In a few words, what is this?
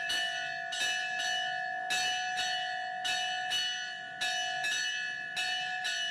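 bell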